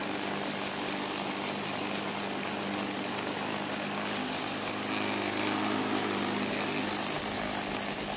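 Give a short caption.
Bolens mulching push mower's small Briggs & Stratton engine running steadily while it cuts grass.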